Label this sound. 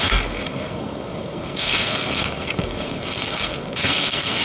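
plastic wrap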